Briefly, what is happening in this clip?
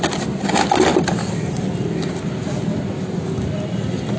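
Hard plastic parts of a kid's ride-on car being handled.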